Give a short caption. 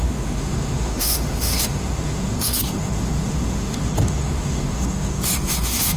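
Short hissing bursts of aerosol carb cleaner sprayed through a straw into the oil ports of a BMW VANOS solenoid, about a dozen squirts, some in quick runs, flushing out oily gunk. A steady high insect chirr runs underneath.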